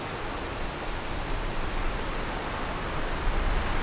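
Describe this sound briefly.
A 7-iron striking a golf ball off the tee.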